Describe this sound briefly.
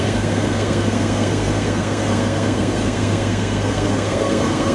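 Steady engine drone of a military aircraft heard inside its cabin: a constant low hum with several steady higher tones over a rushing noise.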